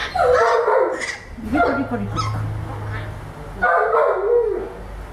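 Baby howler monkey giving repeated high crying calls in bursts of about a second, protesting at being restrained and injected.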